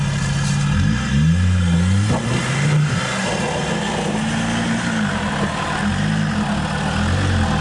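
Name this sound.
off-road vehicle engine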